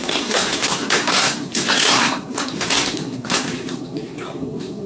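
Plastic candy bag crinkling as a hand reaches in for a gummy, a run of irregular crackles that dies down after about three and a half seconds.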